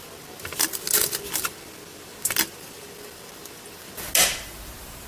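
Small clicks and rattles of hands handling a circuit board, wire and soldering tools on a workbench, in a few short clusters, with a single sharper knock a little after four seconds in.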